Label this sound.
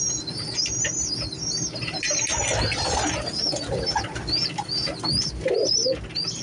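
pigeon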